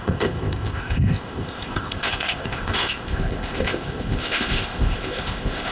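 Café counter work sounds: scattered clicks and knocks of cups and equipment being handled by the espresso machine, over a low steady rumble.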